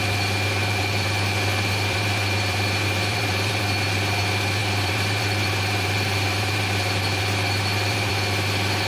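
Taiwanese metal lathe running under power with a steady low hum and a steady high whine while a high speed steel tool takes a light finishing cut along a steel bar. Near the end it is switched off and the hum cuts out as the chuck winds down.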